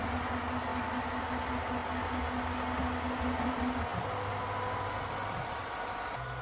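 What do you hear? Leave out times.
A small desktop CNC mill's axis drives moving its table and spindle during a touch-probe routine.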